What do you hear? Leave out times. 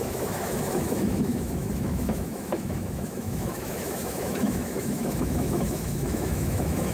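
Metre-gauge steam tank locomotive 99 7245 running along the track, heard close up from the front of the engine: a steady low rumble of wheels and running gear on the rails.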